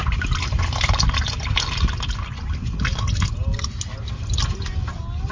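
Engine oil dripping and trickling from a loosened spin-on oil filter as it is unscrewed by hand, with many small scattered drips and a brief louder burst of noise at the start.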